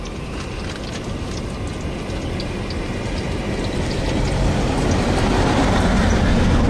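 Battered fritters frying in a wok of hot oil, a steady sizzle with small crackles. A passing vehicle swells the noise from about four and a half seconds in and fades near the end.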